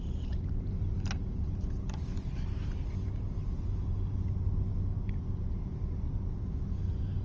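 Steady low rumble with a faint hum, broken by two sharp clicks about one and two seconds in.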